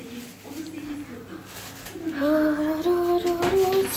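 A girl humming a few long, held notes without words. The humming is faint at first, louder in the second half, and steps slightly upward in pitch. A short click comes near the end.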